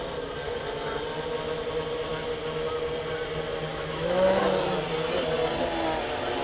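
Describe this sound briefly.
Electric quadcopter motors and propellers buzzing in flight, their pitch wavering up and down with throttle corrections.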